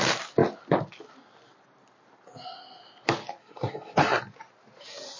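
Plastic wrapping crinkling and rustling as a boxed cutlery set is unwrapped and opened, with a few sharp clicks from the box being handled.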